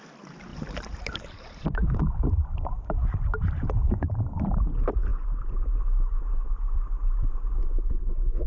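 River water heard through a submerged camera. A quiet stream hiss gives way suddenly, about one and a half seconds in, to a muffled low rumble of current with many sharp bubbling clicks, which runs on loudly to the end.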